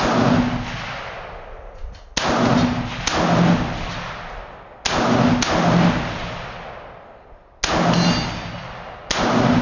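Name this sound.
rifle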